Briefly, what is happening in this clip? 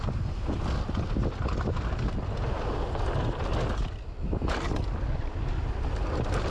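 Wind buffeting the microphone on a mountain bike riding downhill at speed, with tyres rolling over a dirt trail and frequent short knocks and rattles from the bike over bumps.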